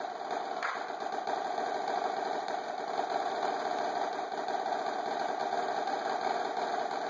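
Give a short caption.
Marching snare drum solo: fast, dense rolls and rudiments played with sticks on the snare.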